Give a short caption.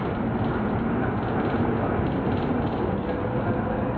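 Cabin noise inside a moving Volvo B9 Salf articulated bus: its diesel engine and road noise, a steady rumble that eases slightly over the stretch.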